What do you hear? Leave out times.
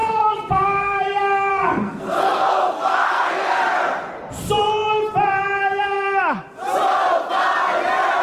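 Call and response.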